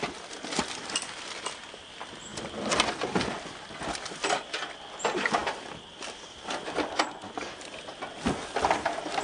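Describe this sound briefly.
Camping gear rustling and clattering as it is carried and handled, with footsteps in dry leaf litter, in irregular bursts. A faint steady high whine runs underneath.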